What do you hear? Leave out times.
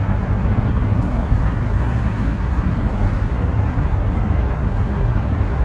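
Steady rumble of road traffic with no single vehicle standing out, heaviest in the low end.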